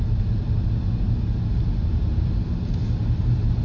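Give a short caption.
Road noise inside a moving car's cabin: a steady low rumble of the engine and tyres.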